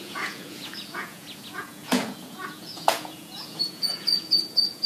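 Ducklings peeping: a few faint calls at first, then a steady run of high, short peeps about four a second over the last second and a half. Two sharp clicks about two and three seconds in.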